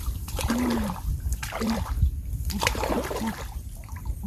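Shallow water at a pond's edge splashing and sloshing in short bursts about once a second, with brief low gurgles between them.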